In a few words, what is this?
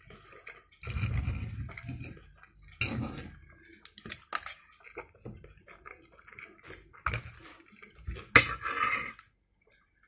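cutlery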